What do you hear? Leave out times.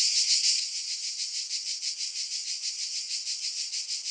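Cicadas singing: a shrill, rapidly pulsing buzz that steps up and down in loudness.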